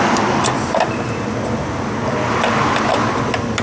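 Scattered light plastic clicks and taps from unplugging the door wiring harness connectors of a 2006 Lexus RX330, the loudest about a second in, over a steady low background hiss.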